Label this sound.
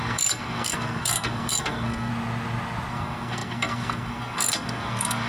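ratchet wrench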